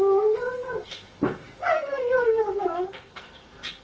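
A house cat meowing in two long, drawn-out calls, the first rising in pitch and the second falling, with a short tap between them about one and a half seconds in.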